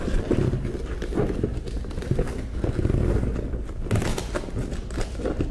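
Rustling and crinkling of a high chair's rubberized fabric seat cover being handled and tucked back onto the frame, with small clicks and knocks from the plastic seat. A longer scratchy rustle comes about three and a half seconds in.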